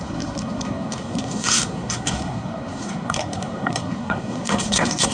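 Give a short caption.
A large knife chopping green chillies on a thick wooden chopping block.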